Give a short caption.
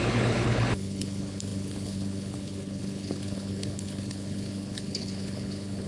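Steady hum of a camper trailer's air conditioner.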